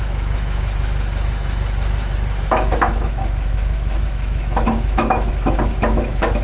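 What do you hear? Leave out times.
Diesel digger engine idling steadily.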